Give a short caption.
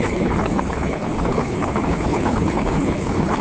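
Motorcycle engine running steadily while riding, with constant wind rush over the microphone.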